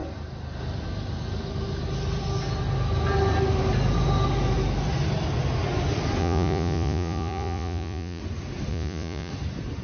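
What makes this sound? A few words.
freight train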